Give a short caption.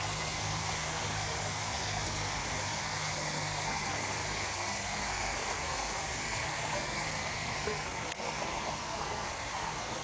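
Water from a backyard pool's waterfall spilling down brick steps into the pool: a steady, unbroken splashing rush.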